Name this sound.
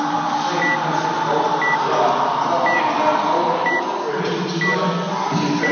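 timer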